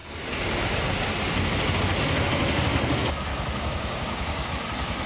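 Motor vehicles driving through a flooded street: a steady wash of splashing and tyre noise over a low engine rumble. The mix shifts slightly about three seconds in.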